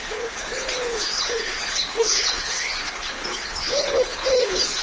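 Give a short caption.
Woodland birdsong over the steady rush of a river.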